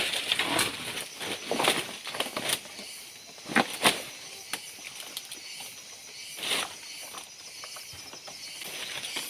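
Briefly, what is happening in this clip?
Dry palm fronds and sticks being handled and trodden on underfoot: irregular rustles, crackles and sharp snaps.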